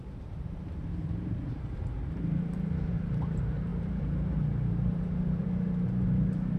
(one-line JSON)
{"date": "2010-07-07 20:00:00", "description": "motorboat, airplane, airgun, people, birds, dog, rain", "latitude": "57.95", "longitude": "27.63", "altitude": "28", "timezone": "Europe/Tallinn"}